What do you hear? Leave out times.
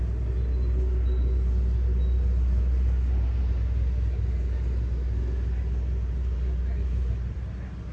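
Outdoor village street ambience.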